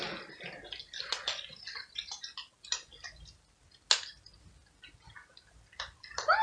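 Several cats crunching dry kibble: quick irregular crackling clicks. Near the end a cat gives one drawn-out meow, the loudest sound here.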